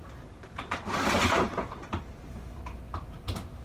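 Handling noise from a hair straightener and its cord being readied to plug in: a few light clicks, and a brief rustling scrape about a second in.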